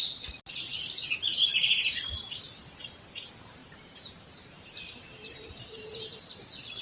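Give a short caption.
A steady high insect drone.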